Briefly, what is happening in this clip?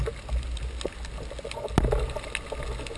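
Muffled underwater sound picked up through an action-camera housing.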